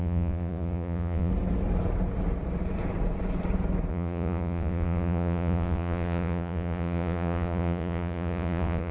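Five military helicopters passing low overhead: a loud, steady drone of rotors and engines.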